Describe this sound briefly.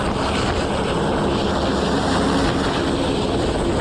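Airbus H125 helicopter hovering overhead, heard from a camera on the long-line hook beneath it: a loud, steady rotor and engine sound with rotor-wash wind buffeting the microphone.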